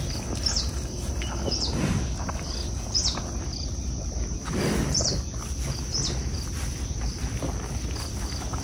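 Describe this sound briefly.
Insects shrilling steadily on one high note.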